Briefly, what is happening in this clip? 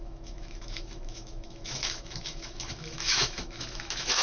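Foil wrapper of a Topps Chrome baseball card pack crinkling and tearing as it is peeled open by hand.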